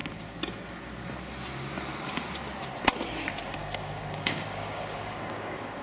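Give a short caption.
Tennis rally on a hard court.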